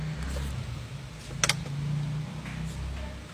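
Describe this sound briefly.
Low steady rumble inside a car cabin, with a few sharp clicks.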